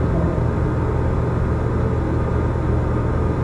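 Steady low electrical hum with an even background hiss, unchanging throughout.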